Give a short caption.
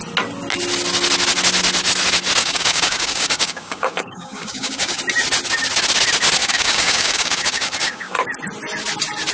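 Paper towel rubbing Osmo oil into a sapele bowl turning on a wood lathe: a hiss that comes and goes in stretches, with four sharp clicks.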